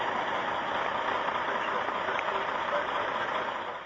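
Steady rumble and hiss of idling emergency vehicles, a fire engine and a van, fading out at the very end.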